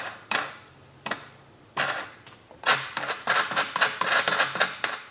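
Small steel hardware clinking on carriage bolts and slotted angle steel: a steel flat washer and a 3/8-16 wing nut go onto a bolt. A few separate clinks come first, then from about halfway a fast run of clicking as the wing nut is spun down the thread.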